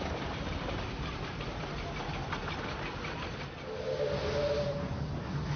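Narrow-gauge steam train running, with low rumble, hissing steam and faint clicks. About three and a half seconds in, a short steady tone sounds for about a second over a steady low hum.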